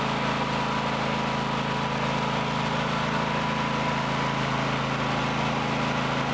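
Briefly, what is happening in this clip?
Toro riding lawn mower's engine running at a steady speed, a continuous drone with a faint high whine over it.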